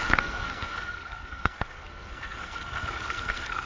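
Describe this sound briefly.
Sea waves breaking and washing in the shallows of a sandy beach, with water sloshing close around the microphone.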